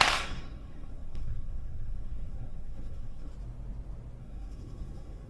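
A drawing pen scratching on paper, with one short, louder scratch about half a second in and only faint scratches after it. A low, steady hum runs underneath.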